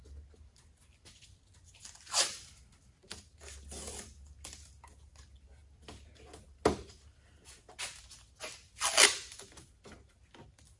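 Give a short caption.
Strips of painter's tape pulled off the roll with a rasping tear several times, between small clicks and knocks of hands handling the tape and pressing a freshly glued rubber trunk seal in place.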